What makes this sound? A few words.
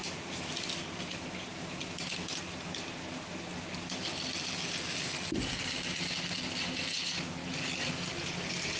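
buzzer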